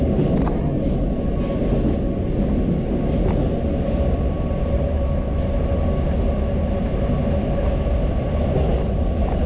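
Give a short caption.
81-740/741 'Rusich' metro train running through a tunnel, heard from the driver's cab: a loud, steady rumble of wheels on rails.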